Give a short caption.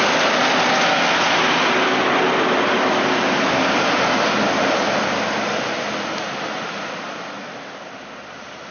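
Two Volvo FH16 600 road trains driving past, their 16-litre straight-six diesel engines and tyres growing louder as they approach. The sound stays loud and steady while they go by.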